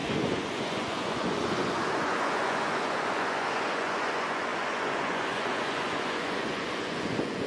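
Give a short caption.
Ocean surf close up: wash running up and back over the sand, with foam fizzing near the handheld recorder, and wind buffeting the microphone.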